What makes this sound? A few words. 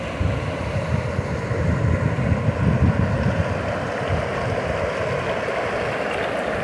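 river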